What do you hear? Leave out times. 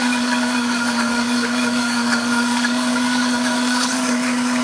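Pampered Chef Deluxe blender running steadily at speed setting 6, grinding roasted hazelnuts and coconut oil into a smooth nut butter.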